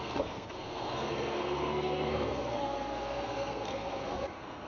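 Twin outboard motors of a coast guard rigid inflatable boat running at low speed, a steady hum with a held whine over it. The sound drops sharply in level about four and a half seconds in.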